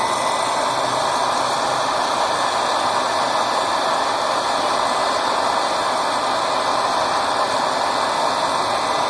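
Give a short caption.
Hot-air popcorn maker (1100 W) running, its fan blowing a steady hair-dryer-like whir.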